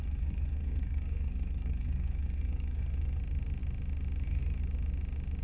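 Steady low hum of a car engine running, heard from inside the cabin.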